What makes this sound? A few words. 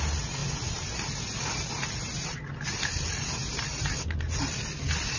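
spray paint can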